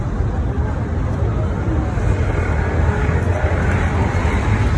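City street traffic: a box lorry's engine and tyre noise with a steady low rumble, getting somewhat louder toward the end.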